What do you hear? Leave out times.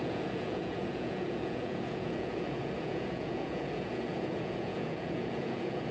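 Steady aquarium aeration: an air pump running and bubbling in the fry tank, a constant low hiss and hum without breaks.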